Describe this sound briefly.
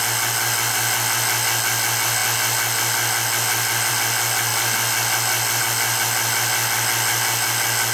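Vacuum pump running steadily with a strong hum, switched on by the pressure controller when the chamber vacuum fell to −97 kPa.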